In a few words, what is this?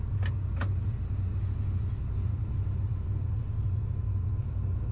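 vehicle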